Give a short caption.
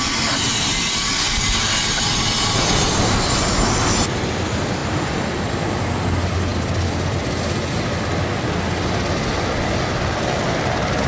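EMD SD40JR Joule battery-electric switching locomotive moving slowly, making a steady mechanical hum with no diesel engine note.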